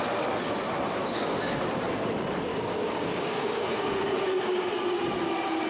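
Semboku Rapid Railway 5000 series eight-car electric train arriving and braking at a station platform: a steady rumble of wheels on rail, with the motor whine gliding slowly down in pitch as the train slows.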